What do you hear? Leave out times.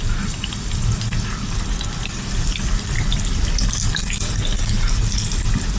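Flour-and-egg-coated chicken drumsticks frying in hot oil in a frying pan.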